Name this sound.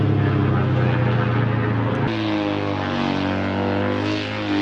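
motorcycle engine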